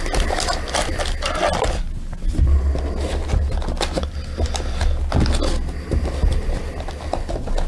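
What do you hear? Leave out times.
Cardboard trading-card box being opened and its foil card packs handled: faint tearing and crinkling with scattered clicks and rustles.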